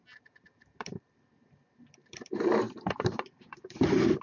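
Computer mouse and keyboard clicks with two short rustling scrapes, the louder one near the end, as entries in a spreadsheet are selected and scrolled.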